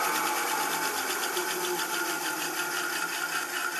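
Delta 9-inch benchtop bandsaw, no blade fitted, coasting down after the motor is switched off: the motor hum dies away about a second in, leaving the lower wheel and cog-belt drive whirring with a fast, even ticking that slowly fades as the wheel loses speed.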